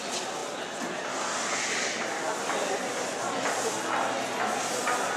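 Indistinct voices of people talking over a steady hubbub in a large indoor public hall.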